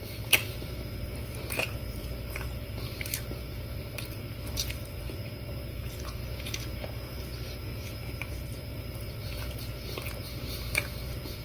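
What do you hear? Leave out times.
A man chewing a mouthful of breakfast sandwich with his mouth open.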